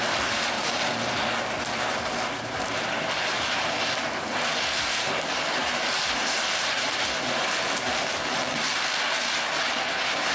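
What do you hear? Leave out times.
Sri Kaliswari (Cock Brand) ground chakkar spinning on the floor, its burning charge giving a steady rushing hiss with many small crackles mixed in.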